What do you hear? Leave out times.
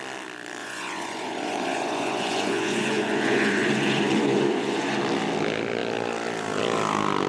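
Several racing quad (ATV) engines running hard together, their pitches rising and falling as riders work the throttle through the turns.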